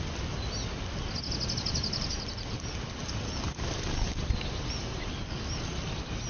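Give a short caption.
Small songbirds giving many short, high chip calls.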